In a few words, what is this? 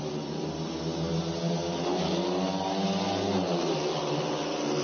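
motorcycle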